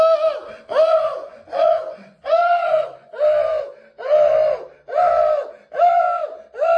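A high-pitched voice wailing without words: about nine drawn-out cries, each rising and falling, a little under a second apart, the last one held for about two seconds.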